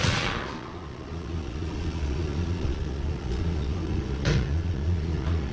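Sheet-metal boiler cover panel scraping as it is lifted off a concrete floor, then a single clank about four and a half seconds in as it is handled, over a steady low mechanical hum.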